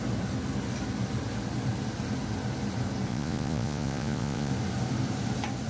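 Steady mechanical drone with a low hum under an even hiss, machine-like, with a short tick about five and a half seconds in.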